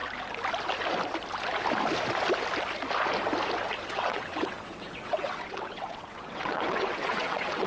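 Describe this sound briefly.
Shallow seawater splashing and sloshing in irregular surges, some louder than others.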